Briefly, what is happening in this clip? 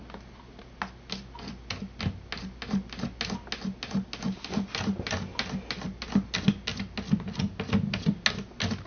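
A cat digging and scratching in pulp paper-pellet litter inside a hooded plastic litter box.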